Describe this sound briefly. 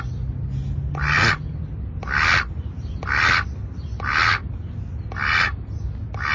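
Duck quacking.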